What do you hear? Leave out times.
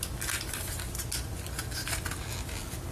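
Small, irregular clicks and taps of a Toshiba Walky KT-RS1 cassette player's plastic casing and mechanism being handled and fitted back together.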